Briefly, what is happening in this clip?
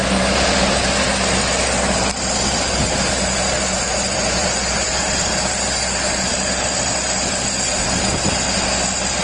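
Wheeled skid steer loader's engine running steadily as the machine moves about.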